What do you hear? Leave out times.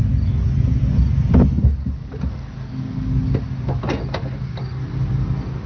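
Steady low motor rumble with a constant low hum in it, like an engine running. Several sharp clicks and knocks sound over it, the kind made by hands working plastic trim and clips.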